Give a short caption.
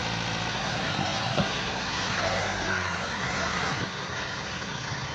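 Tractor diesel engine running steadily.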